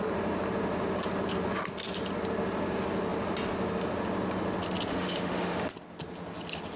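Plastic and metal parts of a telescoping boom microphone stand being handled and fitted together: scattered small clicks and ticks, with two sharper knocks, about two and six seconds in.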